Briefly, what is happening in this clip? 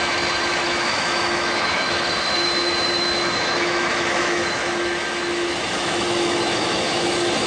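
Airbus A330-200 MRTT tanker's two turbofan engines running at taxi power, a steady whining drone with a strong low hum and higher whistles.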